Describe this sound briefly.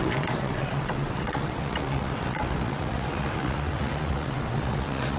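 A few faint, sharp clicks and taps from a wooden strip being handled and held against the wooden obelisk frame while its angle is marked, over a low steady background hum.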